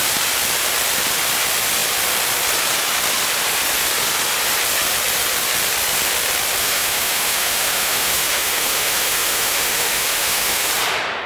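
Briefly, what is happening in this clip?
An alarm-like warning tone sounds in about four pulses.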